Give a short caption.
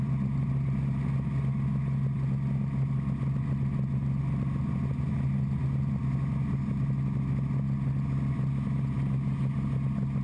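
Helicopter engine and main rotor running steadily at flight power, heard from inside the cabin as a loud, unchanging low hum.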